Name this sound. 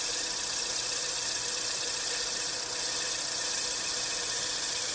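lathe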